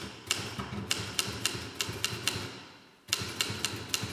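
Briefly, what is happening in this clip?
A 1960s Optima M12 manual type-bar typewriter being typed on.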